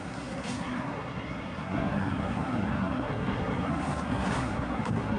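Diesel engine of a Peterbilt tri-axle dump truck running with a steady low rumble, a little louder from about one and a half seconds in, with a brief knock near the end.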